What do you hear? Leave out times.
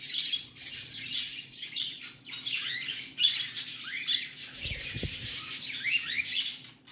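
Budgerigars chattering: a busy stream of short, quick chirps and warbles, with a few thumps scattered through.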